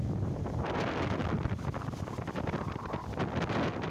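Strong wind buffeting the microphone with a steady low rumble, over storm surf washing up the sand; the foamy hiss of a wave swells about a second in and runs on until near the end.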